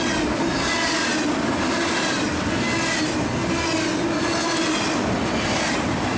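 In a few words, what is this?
train horn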